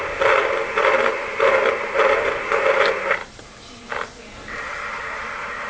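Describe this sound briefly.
Lionel Hudson 4-6-4 toy steam locomotive running on its track.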